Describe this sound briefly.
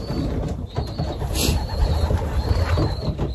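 Racing pigeons cooing from the loft, low repeated coos.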